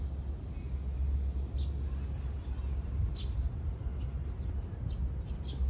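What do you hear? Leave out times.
Outdoor ambience: a steady low rumble with scattered short chirps of small birds.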